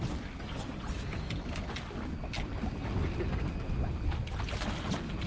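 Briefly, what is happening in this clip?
Wind rumbling on the microphone over water lapping and slapping against a boat's hull, with scattered sharp splashes and clicks.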